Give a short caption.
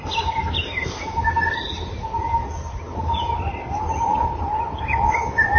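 Birds calling.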